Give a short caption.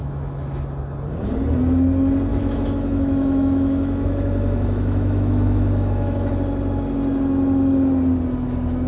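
Alexander Dennis Enviro200 Dart single-deck bus's diesel engine and drivetrain droning as heard inside the passenger saloon.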